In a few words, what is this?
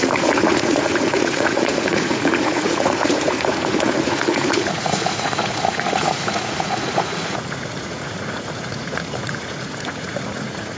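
boiling water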